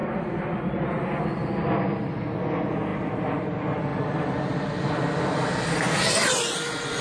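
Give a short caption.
OFNA GTP2E electric RC car with a 2650 kv brushless motor on 6S running flat out in a speed run, a high motor whine.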